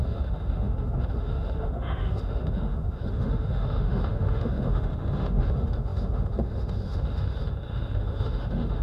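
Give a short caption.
Car driving slowly on a dirt road, heard from inside the cabin: a steady low rumble of engine and tyres.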